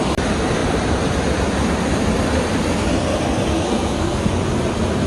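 Mountain stream cascading over rocks like a small waterfall: a steady rushing of water.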